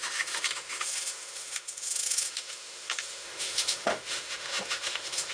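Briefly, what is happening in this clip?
Gloved hands handling and working small metal moka pot parts in a plastic tub.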